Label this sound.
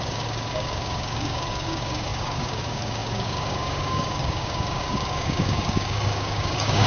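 car engine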